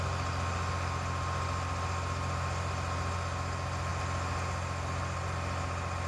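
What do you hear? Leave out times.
International DT466 7.6-litre inline-six diesel engine of a 1990 International 4900 vacuum truck idling steadily, with a thin steady whine above the engine note.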